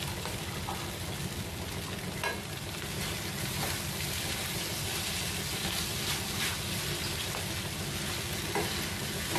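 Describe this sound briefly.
Fried rice sizzling in a non-stick frying pan while a spatula stirs and turns it, a steady hiss with a few sharp taps of the spatula against the pan.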